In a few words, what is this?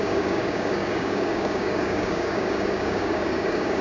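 fan heater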